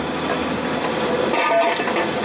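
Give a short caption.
Caterpillar crawler excavators working on a demolition: diesel engines running steadily under a dense clatter of metal and breaking concrete, with a few sharp, louder knocks.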